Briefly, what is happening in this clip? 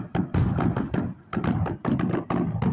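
Aerial fireworks going off in rapid succession: many sharp bangs, one on top of another, each with a short echoing tail.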